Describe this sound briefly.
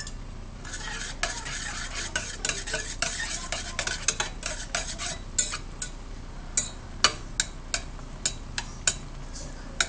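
Chopsticks stirring noodles in a stainless steel pot, clinking and tapping against its sides in many sharp, irregular clicks.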